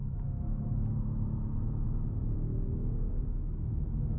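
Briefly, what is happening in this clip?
2018 Kia Stinger GT's twin-turbo V6 under hard acceleration on track, its note climbing with engine speed.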